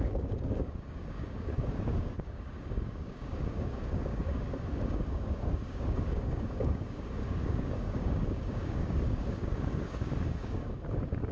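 Wind buffeting the microphone of a camera on a moving open off-road vehicle, over the noise of its engine and tyres on a dirt track.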